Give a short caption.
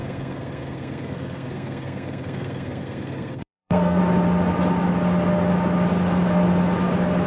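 Inside a moving Tokyo BRT bus: a steady drive hum with road noise and level whining tones.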